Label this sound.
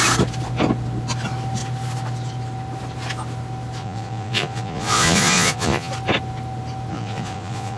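cordless drill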